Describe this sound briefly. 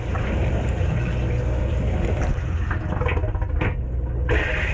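Kenmore dishwasher's wash pump running with water spraying from the bottom wash arm, heard from inside the tub.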